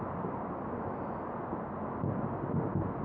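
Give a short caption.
Distant aerial fireworks bursting.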